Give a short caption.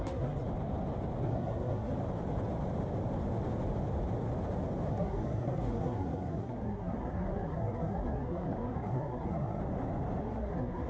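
Mountain stream and waterfalls rushing over rocks: a loud, steady roar of water with no break.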